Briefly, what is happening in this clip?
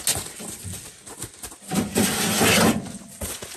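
Scattered light knocks and clicks from gear being handled.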